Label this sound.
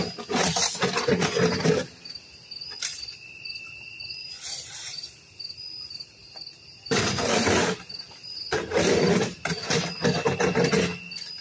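hand tool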